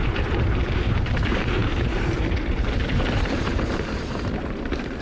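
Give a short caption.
Wind buffeting the camera microphone during a fast mountain bike descent, mixed with tyres rolling over a dirt trail: a steady rushing noise, heaviest in the low end.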